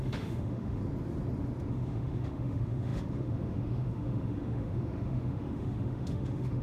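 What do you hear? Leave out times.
Steady cabin noise of an Airbus airliner in flight: an even low rumble of engines and airflow, with a few faint ticks.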